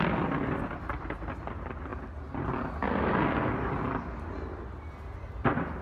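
Fireworks fired from the Lotte World Tower, heard from a distance. Three heavy booms come about half a second in, about two and a half seconds in and sharply about five and a half seconds in, each followed by a rolling rumble that echoes among the buildings.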